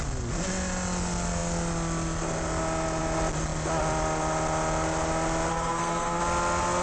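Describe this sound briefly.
Onboard sound of a Dallara Formula 3 car's Alfa Romeo four-cylinder racing engine.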